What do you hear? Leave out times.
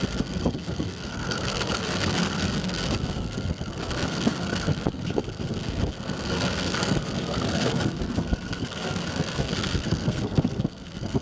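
Eglide electric skateboard rolling along pavement, heard from a camera on its deck: a steady rumble of the wheels on asphalt.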